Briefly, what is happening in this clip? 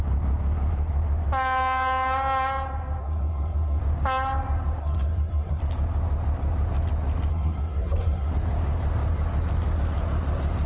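S200 diesel locomotive hauling a container train, its engine a steady low drone, sounding its horn.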